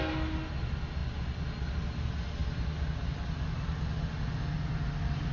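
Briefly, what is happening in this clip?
Diesel freight train passing with a steady low rumble while a locomotive air horn sounds.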